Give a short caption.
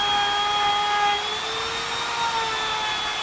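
Electric plunge router running at full speed with a high whine as its bit cuts along a wooden beam.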